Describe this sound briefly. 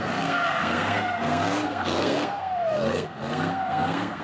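A car doing donuts, its tyres squealing steadily against the pavement.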